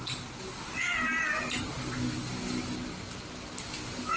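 Cat meowing twice: a short, high wavering call about a second in and another near the end.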